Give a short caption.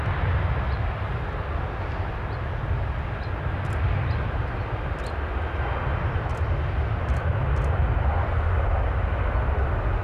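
Jet airliner engines passing close, a loud rumble with a whining tone.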